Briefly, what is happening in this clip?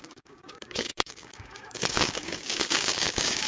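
Clear cellophane wrapping on a pack of trading cards being torn open and crinkled by hand.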